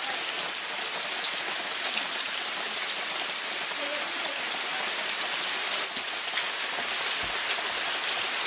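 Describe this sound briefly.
Steady rain falling on leaves and clay roof tiles.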